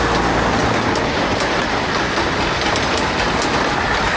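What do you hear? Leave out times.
Narrow-gauge steam train running, its carriage wheels clicking over the rail joints.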